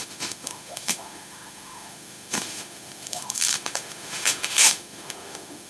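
Masking tape being pulled from the roll and torn, with paper crinkling as it is pressed down: several short rips, the loudest about five seconds in.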